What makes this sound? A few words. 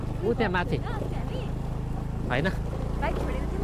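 scooter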